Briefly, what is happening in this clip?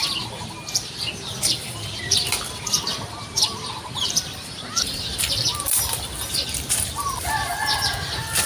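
Mango-tree leaves and twigs rustling and snapping, with birds chirping in short bursts.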